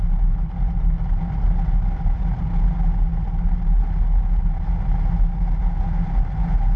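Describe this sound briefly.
A 2013 Toyota FJ Cruiser's 4.0-litre V6 driving steadily along a snow-covered road, heard through a camera mounted outside the body: a low rumble of engine, tyres and passing air, with a steady mid-pitched hum above it.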